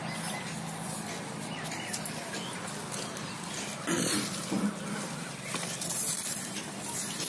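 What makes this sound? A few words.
leaves rustling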